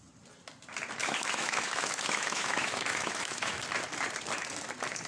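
An audience applauding: clapping breaks out suddenly about half a second in and goes on steadily.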